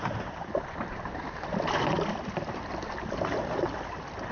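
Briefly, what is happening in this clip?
Water splashing beside a bass boat as a hooked largemouth bass is scooped up in a landing net.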